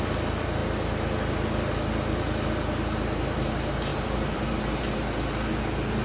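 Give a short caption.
Diesel engine of a heavy-haulage truck rig running steadily, a low even drone.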